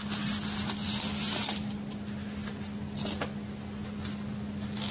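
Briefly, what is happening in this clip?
Paper envelope being torn open by hand and the folded letter slid out and unfolded.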